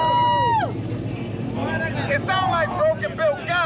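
Idling cars, a Dodge Charger SRT8 and a Ford Mustang, give a steady low rumble under loud voices. A man's long drawn-out call through a megaphone comes in the first second, and shouting follows in the last two seconds.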